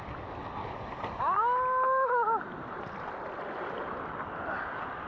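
Rushing water and wind noise, steady throughout, with one drawn-out, rising cry of about a second around one and a half seconds in.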